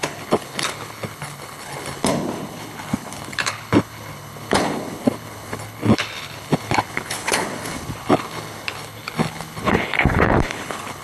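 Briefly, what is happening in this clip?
Metal tire irons clicking and knocking against a spoked dirt-bike wheel rim as the tire bead is levered on. Scattered single taps.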